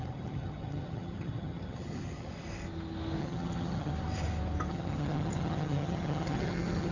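Mercedes-Benz Intouro M coach's diesel engine idling steadily while the bus stands still, with a thin steady whine above the low engine note.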